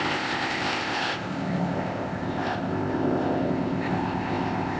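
Several dirt modified race cars' V8 engines running hard at speed around a dirt oval, their overlapping engine notes blending together. The sound is a little duller and quieter after about a second.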